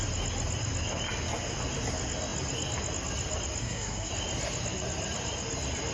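Steady high trilling of night insects, with a low background rumble underneath.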